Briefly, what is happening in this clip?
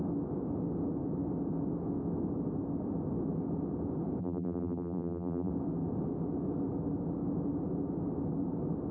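Steady in-flight cabin drone of an Airbus A320neo, heard from a window seat over the wing: its Pratt & Whitney PW1127G geared turbofans and the rushing airflow, a loud unbroken low roar with a steady hum in it.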